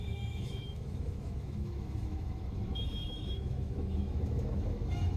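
Auto-rickshaw running, heard from inside the cab: a steady low engine rumble with road noise. Two brief high-pitched beeps sound, one near the start and one a little past halfway.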